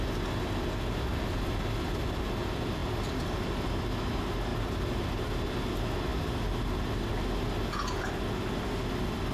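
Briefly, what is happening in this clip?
Scampi sauce simmering in a stainless steel skillet on an induction cooktop: a steady low hiss throughout.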